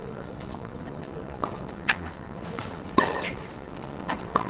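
Tennis rally: a ball struck by rackets and bouncing on the court, five sharp knocks in an uneven rhythm, the loudest about three seconds in.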